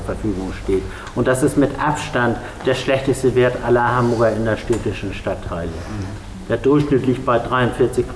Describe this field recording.
Erdgeschoss Frappant, Große Bergstraße, Hamburg